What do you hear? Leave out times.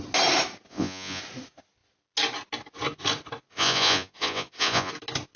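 Small flat wrench working the internal mounting nut of a lever switch against the metal chassis and front panel of a Hammarlund HQ-100 receiver.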